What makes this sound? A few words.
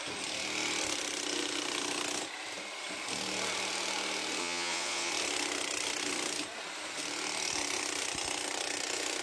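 demolition hammer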